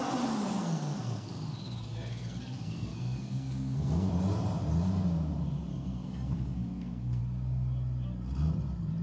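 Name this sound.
car engine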